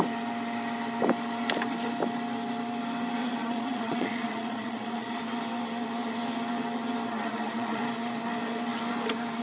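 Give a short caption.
A steady machine hum, one unchanging pitch with overtones, with a few light clicks and taps of small metal tools being handled on a workbench.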